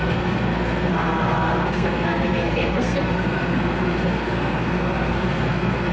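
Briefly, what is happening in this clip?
A steady low mechanical hum.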